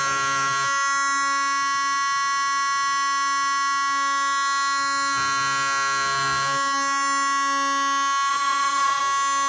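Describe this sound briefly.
Simplex 4041 fire alarm horn, a rebranded Federal Signal 450 Vibratone DC horn, sounding continuously: one steady, loud horn tone with many overtones, its timbre shifting a few times.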